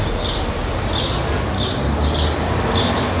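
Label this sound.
chirping animal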